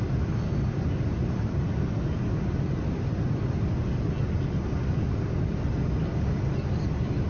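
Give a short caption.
Steady low cabin roar of an Airbus A330-300 in flight: engine and airflow noise heard from inside the passenger cabin.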